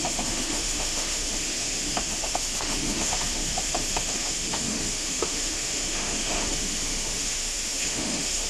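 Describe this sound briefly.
Ratchet wrench clicking in short runs of quick clicks, thinning out later, as the 10 mm intake-manifold bolts are loosened, over a steady high hiss.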